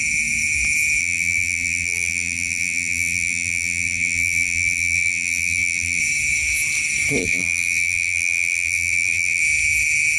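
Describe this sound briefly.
Night insect chorus: several steady, high-pitched trills at different pitches, one much stronger than the rest. A low rumble runs underneath.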